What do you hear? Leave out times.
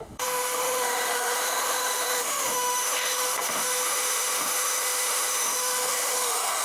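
Electric drill in a drill press stand running steadily while a 13/64 in bit drills a tapping hole for an M6 thread through a steel bar.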